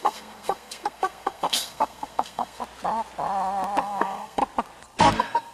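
Chicken clucking: a run of short, separate clucks, with a longer wavering call about three and a half seconds in and a louder one near the end.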